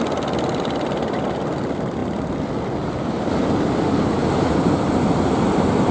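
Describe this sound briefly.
Fishing boat's engine running steadily as the boat crosses choppy water, mixed with the wash of waves.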